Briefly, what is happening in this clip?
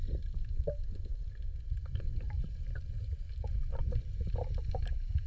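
Muffled underwater sound picked up by a diving camera: a steady low rumble of water moving around the camera as the diver swims and fans sand on the seabed, with scattered clicks and crackles.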